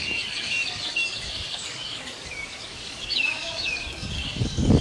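Many small birds chirping and twittering together. Low rumbling noise comes in about four seconds in and is the loudest part near the end.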